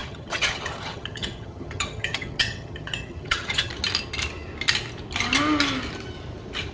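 Plastic LEGO DUPLO bricks handled and clicking against each other: an irregular series of small sharp clicks and clatters.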